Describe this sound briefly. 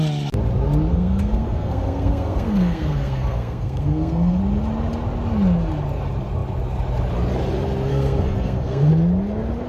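Holden VZ Commodore's 3.6-litre V6 revved hard and let fall again and again while the car is slid sideways.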